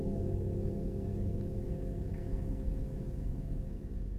Soundscapes > Other
A homemade elecric aeolian harp set up during a storm in Midlothian Scotland. These are some of the highlights from a 12 hour recording the reflect the violence and strength of the storm we had. The harp was set up on the roof of a shed and bore the brunt of the storm.